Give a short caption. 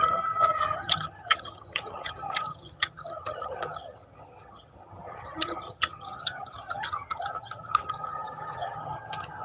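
Close, wet chewing and sucking sounds of a lemon slice being eaten, scattered clicks throughout.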